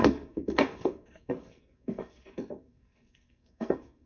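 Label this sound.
footsteps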